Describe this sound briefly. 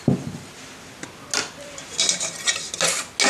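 A steel spoon stirring thick cake batter in a steel pot, with soft scraping.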